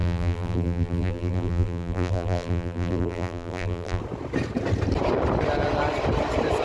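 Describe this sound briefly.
Passenger train coach running along the track, heard from inside at a window: a steady running noise with the clatter of wheels on rails.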